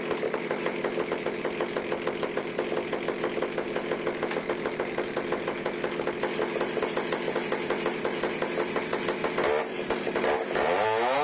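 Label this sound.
chainsaw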